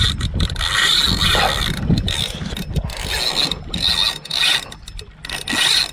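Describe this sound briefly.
Shimano Saragosa SW10000 spinning reel being cranked to wind in line, its gears whirring steadily, with a couple of brief pauses in the winding.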